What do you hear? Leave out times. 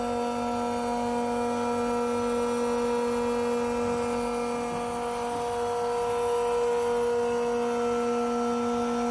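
Bitzer HSN6461-50-40P semi-hermetic screw compressors running under load, a steady even-pitched drone with several overtones that holds constant throughout.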